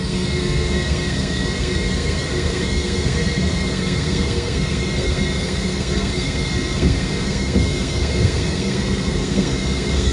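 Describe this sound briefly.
Airbus A321 jet engines idling as the airliner taxis in to the gate: a steady low rumble with a thin high whine, heard from inside a vehicle cab.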